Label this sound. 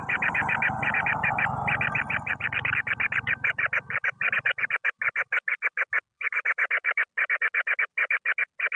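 animal call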